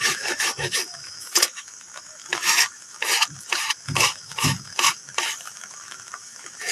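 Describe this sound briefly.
Small knife slicing a tomato on a wooden chopping board: irregular sharp taps of the blade hitting the board, mixed with short rubbing, scraping cuts.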